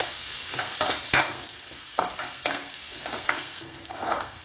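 Chopped onions and curry leaves sizzling in hot oil in a steel kadai, with a metal spatula scraping and knocking against the pan at an uneven pace as they are stirred. The sizzle drops quieter about four seconds in.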